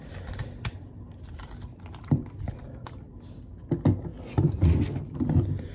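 Hard plastic parts of a Transformers Sandstorm action figure clicking and rattling as it is folded into dune buggy mode by hand, with a cluster of knocks and low thuds from about three and a half to five and a half seconds in as the toy is set down on a tabletop.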